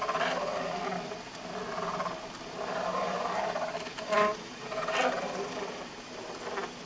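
Motors of a homemade rotary pen-plotter drawing machine whining in a series of runs, each a second or two long, the tone changing from run to run as the pen arm and round table move. Two brief louder peaks come a little past the middle.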